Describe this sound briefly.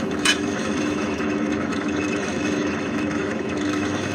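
Bench drill press motor running at a steady hum while a 6 mm hole is drilled through a small steel plate clamped in a vise.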